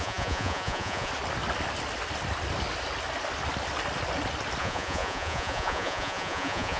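Shallow creek running over rocks between snow and ice banks: a steady trickling rush of water, with a low, uneven rumble underneath.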